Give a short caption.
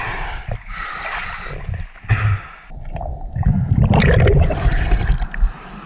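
Water sloshing and gurgling around a scuba diver swimming at the surface, in irregular bursts, with breathing between them.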